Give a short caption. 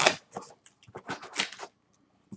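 A cardboard shipping box and its packing being opened by hand.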